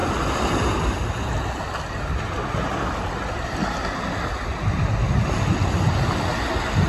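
Small sea waves breaking and washing onto a sandy shore, with wind rumbling on the microphone that grows stronger over the second half.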